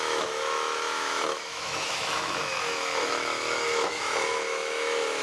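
Jigsaw cutting a curved Craftsman-style rafter tail into a wooden rafter board, its motor running steadily as the blade saws through the wood.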